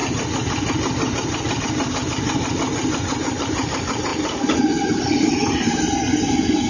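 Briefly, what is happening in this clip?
Miniature live steam locomotive in steam: escaping steam hissing, with a fast, even pulsing beat.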